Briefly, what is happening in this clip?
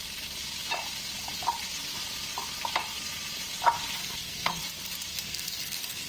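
Wooden spatula stirring and tossing sticky sauced black bean noodles in a glass mixing bowl: a steady wet squelching hiss, broken by irregular sharp clinks of the wood against the glass.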